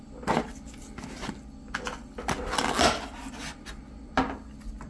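Foam takeout clamshell being handled and its lid opened, with the plastic fork and sauce cup moved off the top: a few short scrapes and clicks. The loudest comes about three seconds in, with another near the end.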